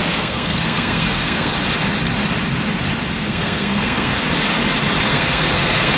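Bundles of wooden matches burning beneath a pan: a steady rushing of flame that slowly grows louder as more match heads catch.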